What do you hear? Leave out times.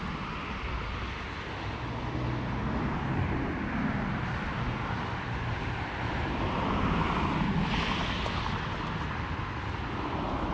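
Traffic passing at speed on a wet motorway.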